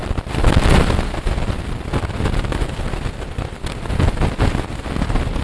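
Crackling, popping noise on the recording, with a loud burst about half a second in, then a steady crackle of small ticks.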